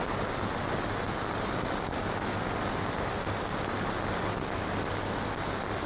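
Steady hiss and a low hum from an old film soundtrack, with scattered clicks and crackles at irregular moments.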